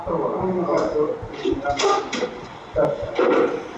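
Indistinct talking, with a couple of sharp clicks about two and three seconds in.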